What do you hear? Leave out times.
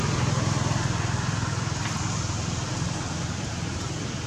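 Steady low rumble under an even hiss.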